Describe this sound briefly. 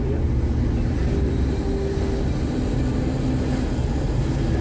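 Steady low rumble of tyre and engine noise heard from inside a moving car's cabin while driving along a city street.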